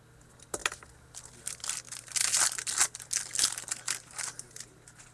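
A trading-card pack wrapper torn open and crinkled in the hands: a quick run of crackling rustles through the middle, after a single sharp tap about half a second in.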